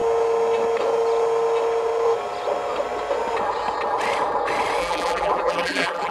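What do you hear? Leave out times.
Radio-controlled model construction machines working: a steady motor and gear whine with scattered clicks and knocks. A few held beep tones sound.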